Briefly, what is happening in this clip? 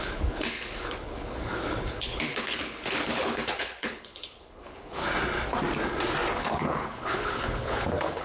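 Ridgid 15-gauge pneumatic finish nailer firing repeatedly as crown molding is nailed up, among knocks and clatter from handling the trim.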